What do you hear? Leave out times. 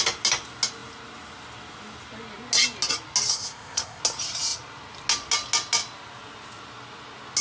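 Metal kitchen utensils and a strainer clinking and knocking against a metal wok, in short scattered clusters of sharp clinks.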